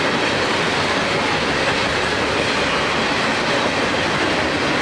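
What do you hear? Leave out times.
A freight train's tank cars and covered hopper cars rolling past. Their steel wheels make a steady, continuous noise on the rails.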